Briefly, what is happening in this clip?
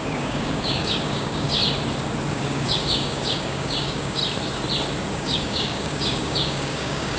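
Sparrows chirping.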